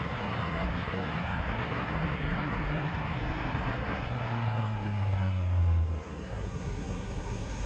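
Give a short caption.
Yamaha Fazer motorcycle at riding speed, with heavy wind rush over the microphone.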